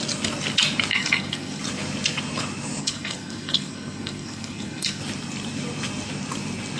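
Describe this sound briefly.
Close-up eating sounds of someone chewing soft blanched moringa leaves: scattered wet clicks and lip smacks.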